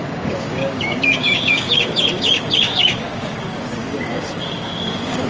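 A bird calling a quick run of about eight sharp, high chirps, roughly four a second, lasting about two seconds, over a steady low outdoor murmur of background voices.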